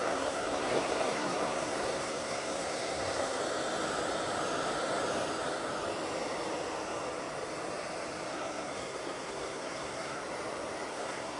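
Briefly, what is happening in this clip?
Handheld hair dryer running steadily, a continuous rushing blow of air.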